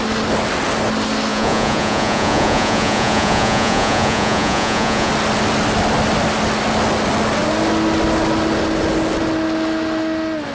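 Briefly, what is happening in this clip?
Electric motor and pusher propeller of a Mako flying wing over heavy wind rush, heard on board.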